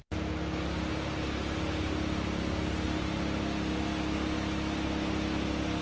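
A machine running steadily: a loud, unchanging mechanical drone with a low hum, which starts abruptly about half a second in.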